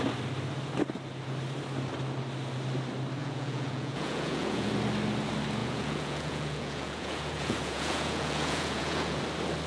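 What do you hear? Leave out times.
Motor yacht engines running at speed, with the hiss of water and wake along the hull and wind on the microphone.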